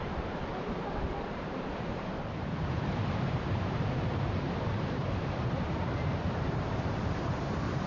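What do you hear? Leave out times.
Waterfall rushing.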